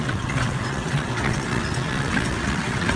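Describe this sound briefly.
Kiddie ride train running along its track, heard from aboard: a steady low rumble with scattered light clicks.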